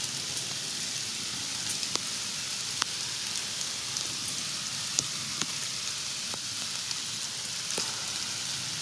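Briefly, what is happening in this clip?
Steady outdoor hiss with scattered light ticks and taps running through it.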